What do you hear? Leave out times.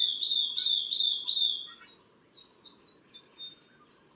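Long-tailed broadbill calling.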